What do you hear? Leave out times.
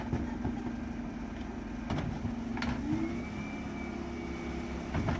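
Dennis Elite 6 refuse truck idling.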